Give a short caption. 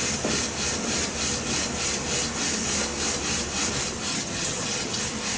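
Stuart model beam engine running steadily on compressed air: a regular, rhythmic puffing of exhaust air, even at both ends of the stroke.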